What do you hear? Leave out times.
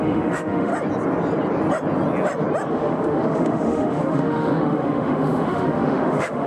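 BAE Hawk T1 jets of the Red Arrows flying past in formation.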